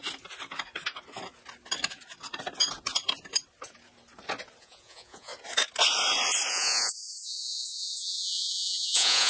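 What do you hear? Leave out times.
Scrapes and metallic clinks of a steel bar being handled in a bench vise.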